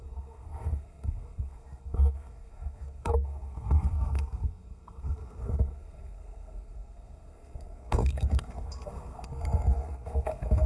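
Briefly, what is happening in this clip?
Water moving around a submerged underwater camera: low, irregular rumbling with scattered sharp knocks and clicks, louder in stretches.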